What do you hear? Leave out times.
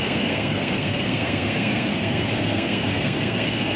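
Rushing water from a waterfall and river, a steady loud noise with no breaks.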